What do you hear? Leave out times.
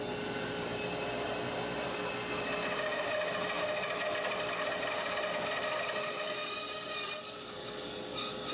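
Bandsaw running and cutting through a hard black poison wood (chechen) guitar neck blank.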